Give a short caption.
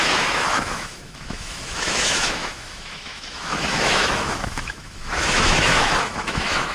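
Skis scraping and hissing over snow in quick rhythmic turns through moguls.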